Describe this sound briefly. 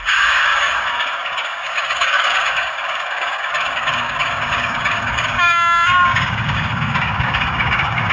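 OO gauge model diesel locomotive's sound decoder playing a diesel engine running sound through its small speaker as the model moves along the track.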